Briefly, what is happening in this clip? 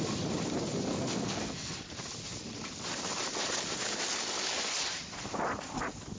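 Wind buffeting a selfie-stick camera's microphone while skiing downhill, mixed with the hiss of skis sliding over snow.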